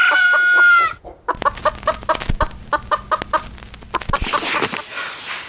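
Chicken sounds: a held crow-like call for about a second, then a run of quick clucks, about four a second, that die away near the end.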